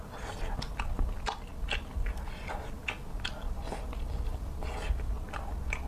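Close-miked chewing of a mouthful of rice and eggplant, with wet mouth sounds and sharp clicks roughly one or two a second.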